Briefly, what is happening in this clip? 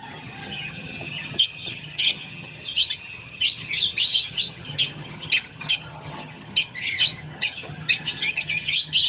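Caged lovebirds chirping.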